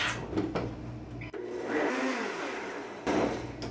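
Countertop blender running, blending milk, ice cream and whey protein powder into a shake: a short burst right at the start, then a longer run of about two seconds through the middle.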